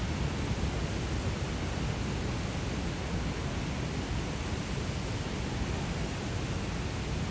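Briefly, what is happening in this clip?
Steady, loud, unbroken rushing roar of Niagara Falls' water heard up close.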